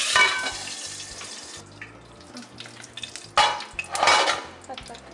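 Fresh curry leaves hitting hot oil in an aluminium kadai, setting off a loud sizzle that fades over about two seconds. Another loud burst of noise comes about three and a half seconds in.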